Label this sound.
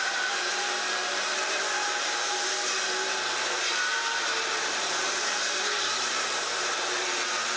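circular saw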